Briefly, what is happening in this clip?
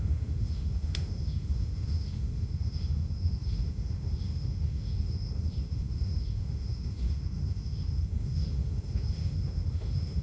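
Woodland ambience.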